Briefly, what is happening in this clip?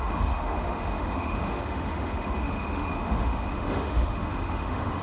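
Hong Kong double-decker tram running along its tracks, heard from on board: a steady low rumble with a faint, steady high whine above it.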